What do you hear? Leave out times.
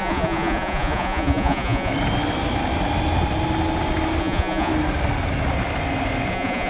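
Traxxas Rustler 4x4 VXL RC truck driving fast on asphalt: the brushless motor and drivetrain whine, the pitch rising and falling with speed, over loud tyre and road noise.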